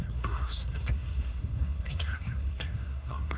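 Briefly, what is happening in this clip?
A pen writing on paper.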